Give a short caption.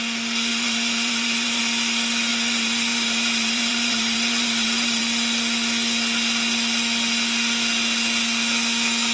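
Battery-powered Meccano electric motor running at a steady speed, driving its Meccano gear train as it turns a sectioned toy steam engine. It gives a constant hum, with a busy high-pitched whine of meshing gears over it.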